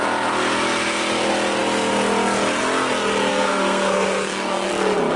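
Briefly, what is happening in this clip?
Off-road race buggy's engine running hard through a muddy dirt course, its pitch repeatedly rising and falling as it accelerates and lets off.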